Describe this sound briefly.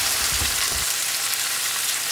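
Onions, chopped tomatoes and freshly poured soy sauce sizzling in a hot enamelled braising pot, a steady hiss.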